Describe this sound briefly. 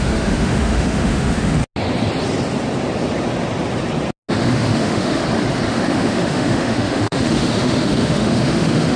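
Steady rush of falling and flowing water from a waterfall and a fast, rocky mountain stream, cut together from several takes.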